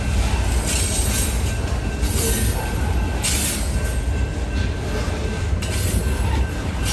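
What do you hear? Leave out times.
Union Pacific freight train cars rolling past at a grade crossing: a steady low rumble of wheels on rail, broken by irregular sharp clanks.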